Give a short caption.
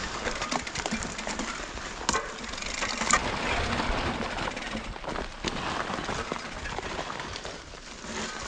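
YT Capra mountain bike rolling down a rocky dirt single track. The tyres crunch over gravel and rocks, and frequent sharp knocks and rattles come from the bike.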